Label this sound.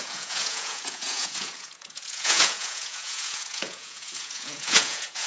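plastic bag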